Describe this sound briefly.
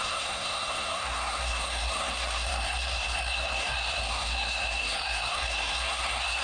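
Motorized treadmill running steadily, its motor whining over the hiss of the moving belt.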